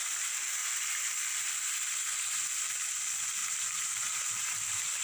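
Pieces of tilapia fish frying in hot oil in a pan: a steady sizzle.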